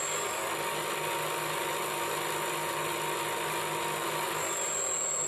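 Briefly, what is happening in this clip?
Turnigy Aerodrive SK3 brushless outrunner motor, run by an ESC, driving the mini-lathe spindle through its gears with a steady high-pitched whine.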